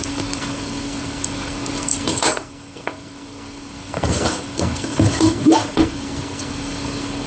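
Small metal camera parts clicking and tapping as they are handled: a few clicks about two seconds in, then a cluster of clicks and handling noise a little past the middle. A faint steady hum runs underneath.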